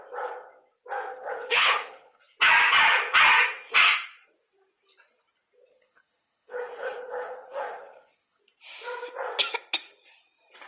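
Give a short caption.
Belgian Malinois puppy barking in several quick runs of high yaps with short pauses between them.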